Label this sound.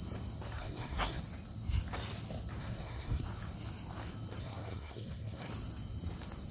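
insect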